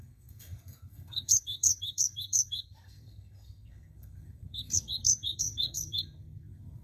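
Cinereous tit (gelatik batu) singing: two quick runs of a high, ringing two-note phrase repeated about four times each, a second and a half per run, with a short pause between them.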